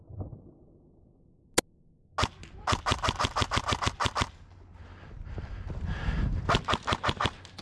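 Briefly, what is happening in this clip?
Airsoft guns firing: a couple of single sharp shots.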